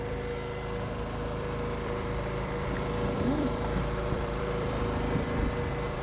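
A small engine aboard a fishing boat running steadily, a constant-pitched droning hum that doesn't change speed.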